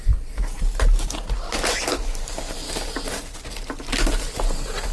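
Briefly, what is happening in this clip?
Clear plastic shrink-wrap being torn and peeled off a sealed trading-card box, with irregular crinkling and crackling.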